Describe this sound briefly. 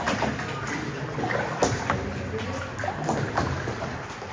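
Water sloshing and trickling around a small rowed boat, with a few light splashes of oar strokes.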